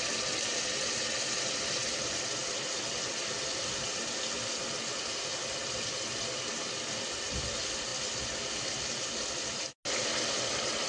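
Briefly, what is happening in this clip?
A steady, even rushing hiss with no clear source.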